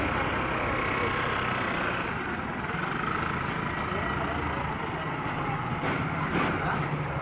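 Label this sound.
traffic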